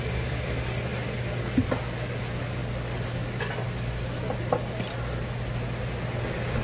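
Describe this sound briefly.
Knife work on a cutting board while fish is sliced for sashimi.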